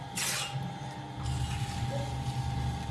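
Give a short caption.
Potter's wheel running with a steady motor hum and a fluctuating low rumble as hands work the wet clay walls of a tall vase being thrown.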